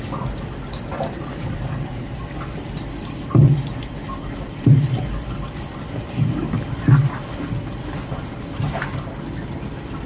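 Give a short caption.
Water dripping and splashing during kitchen work, with scattered small clicks.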